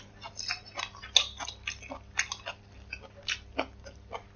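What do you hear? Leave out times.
Close-miked chewing of noodles and crunchy bean sprouts, with many short wet mouth clicks.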